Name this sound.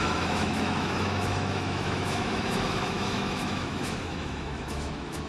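school bus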